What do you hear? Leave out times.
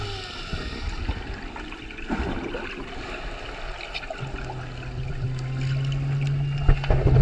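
Muffled underwater sound of water moving and bubbling around a submerged camera, with a few knocks.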